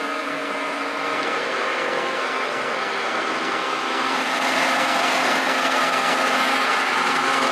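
Boat yard travel lift's engine running steadily, getting louder about halfway through and dropping back shortly before the end.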